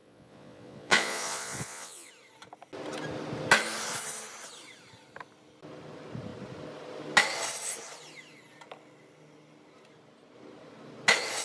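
Miter saw cross-cutting pine blocks four times: each cut starts with the saw's motor rising in level, the blade biting into the wood with a sharp hit, and the blade coasting down with a falling whine.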